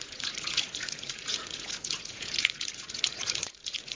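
Thin stream of water running from a bathtub tap, trickling and splattering with many irregular drips as a cat drinks from it; it briefly goes quieter near the end.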